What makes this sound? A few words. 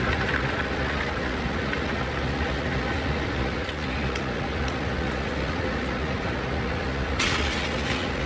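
plastic bag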